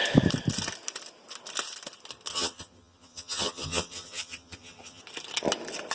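Pokémon card pack being torn open by hand, its paper and foil wrapper ripping and crinkling in scattered short crackles, with a low thud of handling about half a second in.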